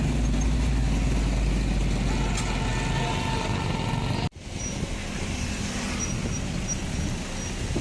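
Motorcycle and truck engines running as they pass on a wet road. About halfway through the sound cuts off sharply, then goes on as a quieter, steady, even noise with no engines prominent.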